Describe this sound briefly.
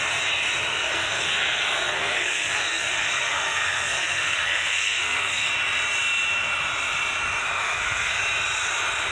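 Rear-mounted twin turbofan engines of a Cessna Citation 560XL business jet running at taxi power.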